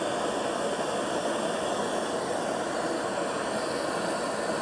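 Handheld gas blowtorch burning with a loud, steady hiss, its flame held on a 3D-printed PCTG part.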